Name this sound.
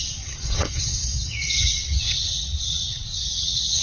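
insects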